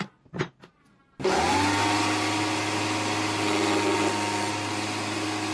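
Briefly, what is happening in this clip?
A few light taps.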